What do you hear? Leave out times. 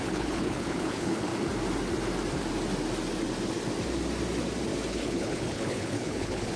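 Loud, steady rushing of water pouring over rocks in a small river cascade.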